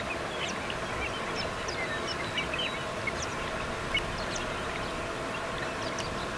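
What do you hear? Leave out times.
A large flock of waterfowl calling, many birds at once: a steady wash of overlapping calls with short, sharper high calls dotted all through it.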